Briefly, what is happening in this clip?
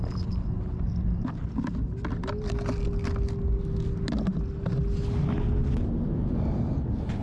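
A handheld camera being carried and set down: scraping and knocks of handling against the microphone and footsteps on a dirt path, over a steady low rumble.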